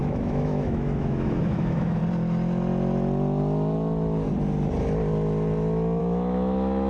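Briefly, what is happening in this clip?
Aprilia Tuono V4 1100's 65-degree V4 engine pulling hard through the gears.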